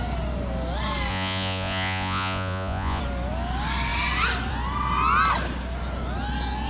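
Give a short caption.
Brushless motors of a Quadmula Siren F5 freestyle FPV quad whining in flight, the pitch swinging up and down with the throttle.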